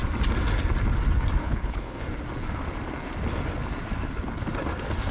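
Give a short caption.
Mountain bike being ridden on a dirt trail.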